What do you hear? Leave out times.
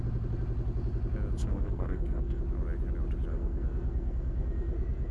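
Engine of a motorised wooden river boat running steadily under way.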